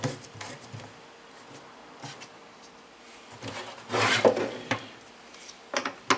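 The plastic housing and fittings of a Lorenzetti Jet Turbo electric shower being handled on a wooden bench: plastic rubbing and scraping, with a louder stretch of rubbing about four seconds in and a few knocks near the end.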